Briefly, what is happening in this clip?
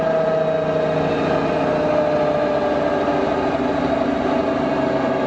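MD500 helicopter winding down after its turbine has been shut down.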